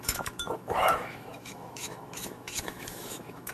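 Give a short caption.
Eating sounds.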